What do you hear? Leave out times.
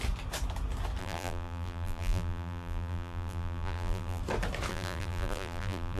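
Foil-wrapped trading card packs being handled and stacked on a table: a string of light crinkles and ticks.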